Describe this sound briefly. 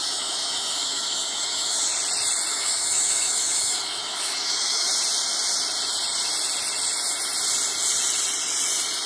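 Gas torch flame running with a steady hissing rush as it melts sterling silver in a crucible, swelling a little now and then.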